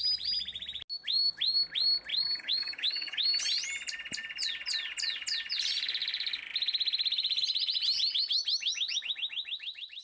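Many small cage birds calling at once: overlapping short, high chirps that slide downward, and fast trills, with a brief break about a second in.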